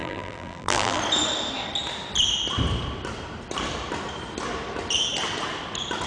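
Athletic shoes squeaking in short, high chirps on a wooden gym floor during badminton play, with footfall thuds and a sharp hit about half a second in.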